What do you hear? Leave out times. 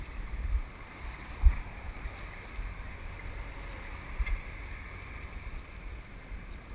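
Shallow river running over a stony bed, a steady rushing wash. A low rumble of wind on the microphone runs under it, with a few brief louder spikes.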